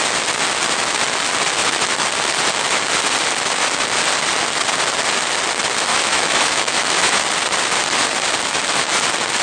Soundscapes > Nature
24h ambiance pt-05 - 2025 04 16 06H00 - 07h38 Gergueil Greenhouse
Subject : One part out of ten of a 24h MS recording of Gergueil country side. Recorded inside a Greenhouse. Date YMD : Project starting at 20h20 on the 2025 04 15, finishing at 20h37 on the 2025 04 16. Location : Gergueil 21410, Côte-d'Or, Bourgogne-Franche-Comté. Hardware : Zoom H2n MS, Smallrig Magic-arm. At about 1m60 high. Weather : Rainy, mostly all night and day long. Processing : Trimmed added 5.1db in audacity, decoded MS by duplicating side channel and inverting the phase on right side. (No volume adjustment other than the global 5.1db).